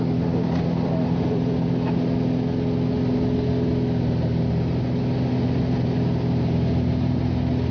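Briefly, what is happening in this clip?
High-wing light aircraft's engine and propeller running at a steady, even drone, heard from inside the cabin in flight.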